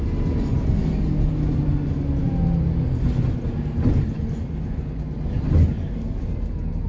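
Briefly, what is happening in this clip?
Cummins ISCe 8.3-litre diesel engine of a Dennis Trident 2 bus with a blowing exhaust, heard from inside the bus as it is driven hard.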